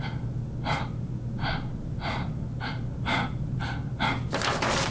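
A man breathing heavily in quick, even puffs, about two to three breaths a second, louder near the end, over a low steady hum.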